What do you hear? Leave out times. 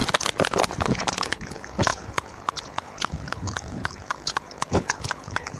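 Rapid, irregular clicking and knocking.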